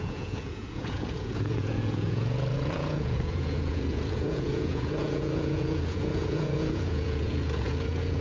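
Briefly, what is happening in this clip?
Yamaha Ténéré 700's parallel-twin engine running on the move, its note rising and falling with throttle and gear changes, with a few brief dips as the rider backs off.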